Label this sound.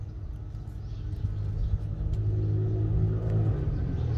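engine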